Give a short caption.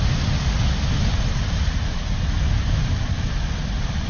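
Surf washing in over shoreline rocks, a steady rush of water, with wind buffeting the microphone in a heavy low rumble.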